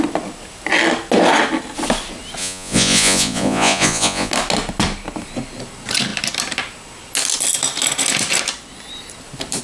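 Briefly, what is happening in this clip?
Plastic LEGO bricks being handled and pressed onto a plate: irregular clicks and small clattering taps throughout.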